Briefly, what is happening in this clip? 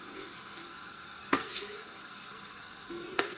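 Metal utensil scraping chopped sorrel out of a metal bowl into a pot, with a few short clinks and scrapes of metal on metal.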